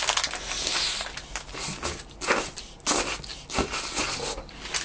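A person biting into and chewing a pepperoni burger close to the microphone, with irregular soft crunches.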